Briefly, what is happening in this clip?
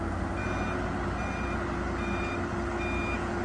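A dump truck's reversing alarm beeping over and over as it backs up, over the steady low diesel rumble of a Volvo EC290BLC excavator and the truck.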